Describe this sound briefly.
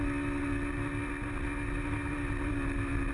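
Kawasaki Ninja 650R's parallel-twin engine at race pace, heard from the bike.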